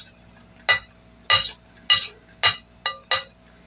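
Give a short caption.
Metal spoon clinking and scraping against a ceramic plate while scooping food.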